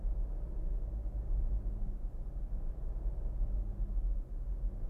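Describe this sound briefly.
Steady low road rumble from a car cruising at about 70 km/h, heard from inside the cabin, with a faint low engine hum that comes and goes.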